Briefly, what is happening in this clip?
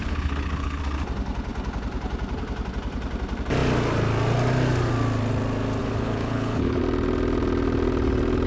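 Arctic Cat ATV on snow tracks with its engine running at idle.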